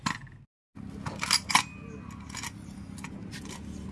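Metal clinks and rattles of workshop tools: a chain-type clutch holder and a clutch nut wrench being fitted onto a scooter's removed CVT clutch assembly. Two sharp clinks come about one and a half seconds in, then lighter ticks over a steady low background.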